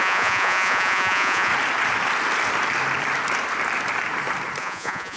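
Audience applauding steadily, tapering off and stopping near the end.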